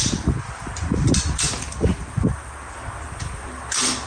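Metallic clacks and clicks from a Colt AR-15 9mm carbine's action being worked by hand to clear a jammed round, with duller handling knocks in between. There are four or five sharp clacks, the loudest near the end.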